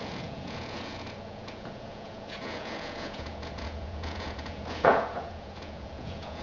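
A person breathing hard with effort during a slow press up to a handstand, with one short, sharp, loud burst about five seconds in.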